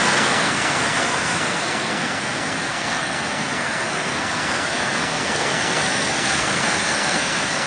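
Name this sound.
ocean waves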